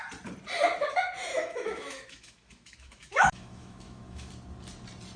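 A girl laughing and squealing excitedly for about two and a half seconds. A short sharp sound follows about three seconds in, then only a steady low hum.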